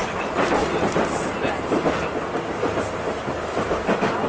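A streetcar running along its track, heard from inside the car: a steady rolling rumble with a series of irregular clicks and knocks as the wheels pass over rail joints.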